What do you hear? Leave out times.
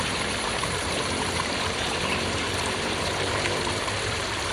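Steady trickle and rush of flowing water in a flooded rice paddy.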